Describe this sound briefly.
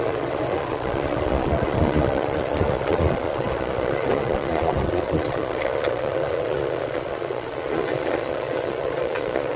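A steady mechanical hum holds throughout, with a few faint clicks.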